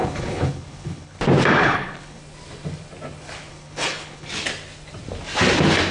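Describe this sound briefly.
Douglas fir 2x4 truss pieces being set down and positioned on a plywood sheet.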